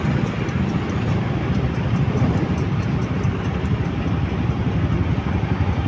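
Steady low rumble of idling motorcycle and scooter engines and city traffic at a busy intersection.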